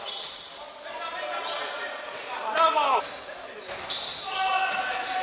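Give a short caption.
Live sound of an indoor basketball game in a large sports hall: the ball bouncing on the wooden court with players' voices calling out.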